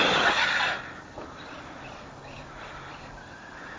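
A man's voice trailing off in the first second, then quiet outdoor background with a faint steady low hum.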